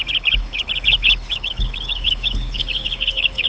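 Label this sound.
bird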